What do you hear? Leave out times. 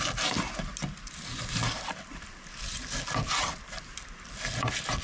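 Cooking utensils and dishes being handled: irregular knocks and scrapes, with about five sharper knocks spread through.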